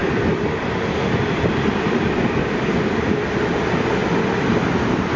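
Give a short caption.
A train running through the station, loud and steady with a held hum.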